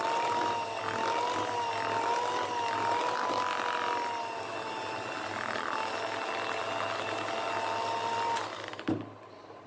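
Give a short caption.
Electric hand mixer running, its twin beaters whipping thick ghevar batter in a plastic bowl.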